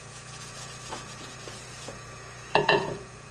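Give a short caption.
Steady hum under light rubbing and wiping on a potter's wheel head.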